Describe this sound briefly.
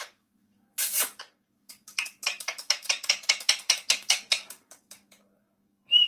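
Male rose-ringed parakeet (Indian ringneck) calling in bursts: short level whistles alternate with fast chattering runs and a few sharply falling squawks, with brief pauses in between.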